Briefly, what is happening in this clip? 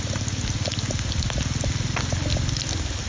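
Batter-coated small fish deep-frying in hot oil: steady sizzling with many sharp crackles and pops, over a low steady rumble.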